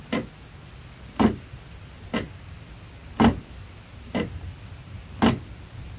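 3D-printed plastic mechanical pendulum clock ticking, about one tick a second, with louder and softer strokes alternating in a tick-tock.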